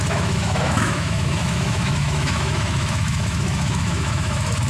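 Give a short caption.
Steady drone of idling engines on a ferry's enclosed vehicle deck: motorcycles running in line together with the ship's own engines.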